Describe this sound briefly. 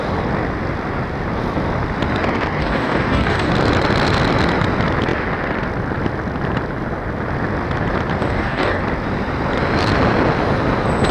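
Air rushing over the onboard camera's microphone of an FPV model plane gliding with its motor off, swelling and easing as the plane banks.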